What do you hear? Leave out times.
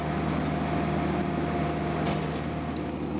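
A machine's engine running steadily with a low hum.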